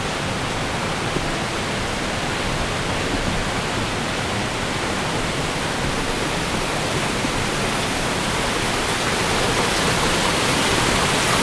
Gassen in Caviano, Tessin CH
Caviano, Tessin, Kastanienwälder, verwunschene Gassen, Brunnengeplätscher, Schritte, Nachsaisonatmosphäre
Caviano, Schweiz, 25 December 2010, 14:10